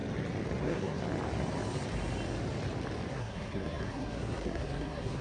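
Wind buffeting a handheld phone's microphone while walking outdoors: a steady low rumble that swells in gusts.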